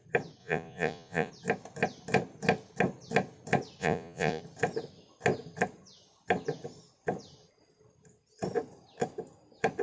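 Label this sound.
knife chopping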